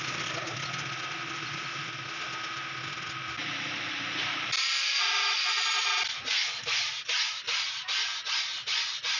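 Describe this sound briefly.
Electric drill spinning an abrasive hone against the wall of a diesel engine's cylinder bore.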